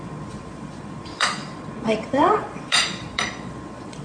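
A metal spoon clinking against a ceramic dish while swirling berry compote over ice cream: three sharp clinks, the first about one and a half seconds in and the last two close together near the end.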